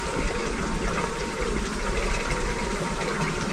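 Honeybees buzzing around their hives, a faint wavering hum over a steady hiss, with a thin steady high tone throughout.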